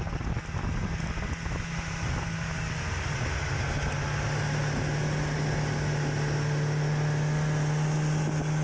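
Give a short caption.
Snowmobile engine running under the rider at a steady cruising speed, a loud even engine note that shifts slightly in pitch a few times.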